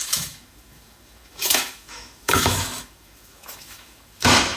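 A few handling knocks and clinks as a steel knife cut from a motorbike brake disc and a wooden board are set down, with the loudest, a sharp knock with a short ring, about four and a half seconds in.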